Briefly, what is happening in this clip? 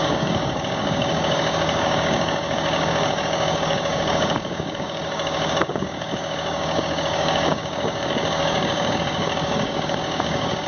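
John Deere compact tractor engine idling steadily.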